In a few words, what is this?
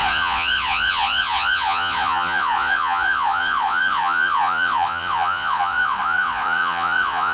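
fire engine siren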